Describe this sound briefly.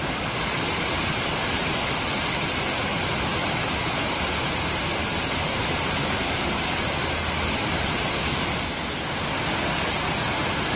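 Water gushing uncontrolled from a broken fire hydrant: a steady, loud rushing hiss of the spray.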